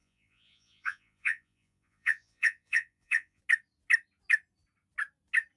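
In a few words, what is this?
bulbul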